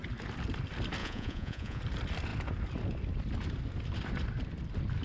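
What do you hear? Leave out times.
Mountain bike riding down a dirt trail: steady wind noise on the camera's microphone over the rumble of tyres on the dirt, with frequent small knocks and rattles from the bike over the bumps.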